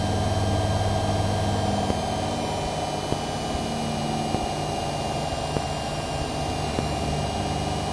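Citabria's engine and propeller droning steadily in the cockpit during an aileron roll, with a faint high whine that dips slightly in pitch about halfway through. The low engine note steps down a little about two and a half seconds in, as the plane goes inverted.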